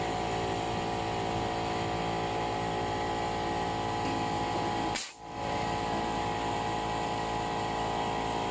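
Small air compressor running steadily, a motor sound made of several steady tones, which drops out for a moment a little past halfway and then carries on.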